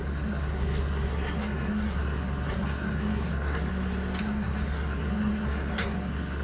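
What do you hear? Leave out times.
A steady low engine hum, with scattered short scrapes and knocks of rakes and shovels working wet concrete.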